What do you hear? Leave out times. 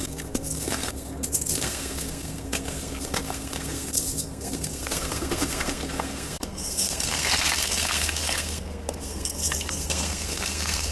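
Soft reformed gym chalk crushed and crumbled between fingers: a soft crunching with many small sharp cracks and crackles as the blocks break apart into powder, over a steady low hum.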